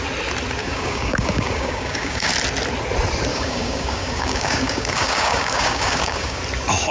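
Plastic zip-top bag crinkling and ice cubes clinking in a plastic pan as a can of beer is pulled out of the ice, over steady running river water. A short, loud crinkle of the bag comes near the end.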